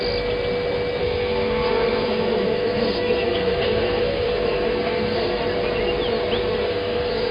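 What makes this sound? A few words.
insect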